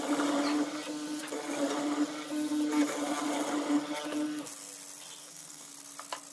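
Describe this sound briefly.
Hollow-chisel mortising machine's electric motor running with a steady hum as the square chisel is plunged into pine.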